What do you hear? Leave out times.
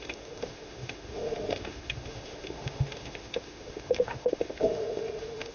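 Sea water heard underwater, muffled.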